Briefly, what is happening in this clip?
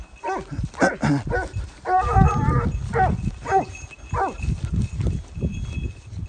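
Dog yelping and whining in repeated short, high calls, some in quick clusters, as it works a scent in the brush.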